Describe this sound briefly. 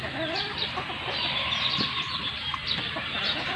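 Chickens clucking, a scatter of short overlapping calls.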